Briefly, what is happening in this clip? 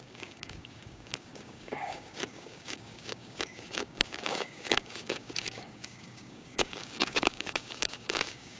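Steel hand digger cutting into grass turf: sharp crackles, tearing and scrapes as the blade goes through roots and dry thatch, in several bursts.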